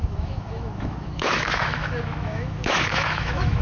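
Two sharp loud cracks about a second and a half apart, each followed by a short echoing tail: blank pistol shots fired during the obedience heelwork, the gunfire test for the working dog's steadiness.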